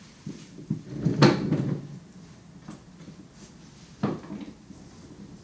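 A few knocks and clunks, like a cupboard door or drawer being handled: a cluster of them between about a half and one and a half seconds in, the loudest there, and one more sharp knock about four seconds in.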